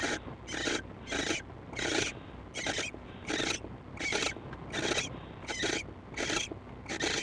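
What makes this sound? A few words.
barn owl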